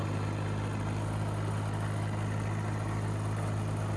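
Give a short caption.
Tractor's diesel engine running loudly and steadily as the tractor drives along a road.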